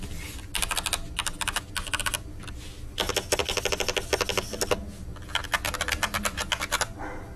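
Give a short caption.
Typing on an IQUNIX L80 Formula mechanical keyboard.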